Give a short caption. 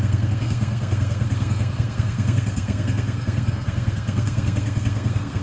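Freshly started 125 cc single-cylinder four-stroke ATV engine idling steadily.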